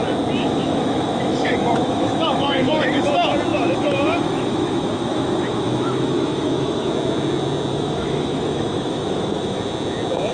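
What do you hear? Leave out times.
Indistinct voices of players and spectators around a softball field, with several louder shouts and calls coming in clusters.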